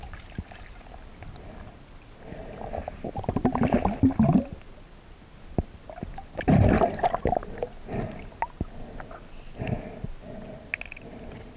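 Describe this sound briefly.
Water splashing and gurgling around an action camera used by a freediver in a lake.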